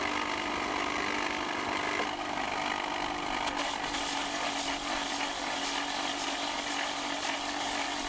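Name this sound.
grinding wheel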